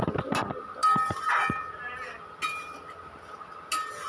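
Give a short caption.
Metal spatula stirring and scraping in a steel kadai of thick potato curry.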